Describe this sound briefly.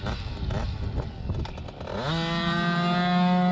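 Small youth motocross bike engine revving hard in thick mud.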